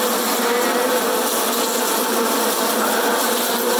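A newly installed package of Saskatraz honeybees in an open Layens hive, buzzing with a steady hum. The beekeeper calls them relaxed bees.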